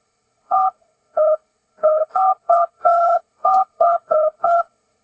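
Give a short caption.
Touch-tone phone keypad dialing a ten-digit number: ten short two-tone beeps at uneven spacing, one held a little longer.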